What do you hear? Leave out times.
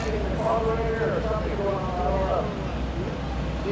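Indistinct voices talking on and off, in several short stretches, over a steady low rumble.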